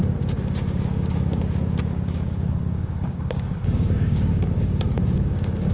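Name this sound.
wind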